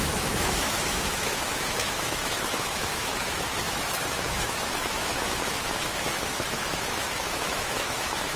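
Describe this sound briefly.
Heavy rain falling steadily.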